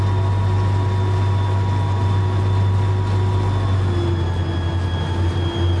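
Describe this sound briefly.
EMD SD40-2 diesel locomotive's 16-cylinder two-stroke engine running as the train moves, with wind and rail noise.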